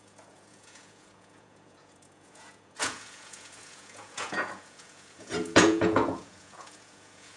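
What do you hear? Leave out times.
An egg omelette sizzles low in hot oil in a non-stick frying pan as it is turned over and pressed with a spatula. Several sharp knocks and scrapes of spatula and pan break in.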